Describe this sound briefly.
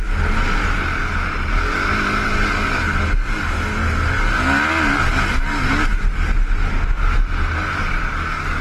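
Can-Am DS450 quad's single-cylinder four-stroke engine at race pace, revving up and down as the throttle is worked over rough dirt. The throttle is chopped off briefly several times.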